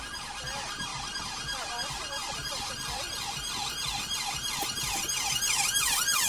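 Police vehicle sirens, more than one, wailing in fast up-and-down sweeps. They grow louder as a police van passes close by, loudest about six seconds in.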